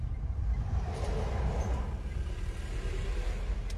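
Steady low rumble of a car driving along a road, heard from inside the cabin, with a swell of noise about a second in as an oncoming vehicle passes. A light click near the end.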